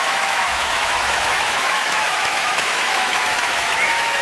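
Large audience applauding steadily, with faint cheers over the clapping.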